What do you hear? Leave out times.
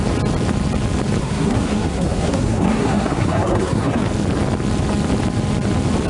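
Steady whir of a quadcopter drone's motors and propellers, picked up by its own onboard camera, with wind rushing over the microphone.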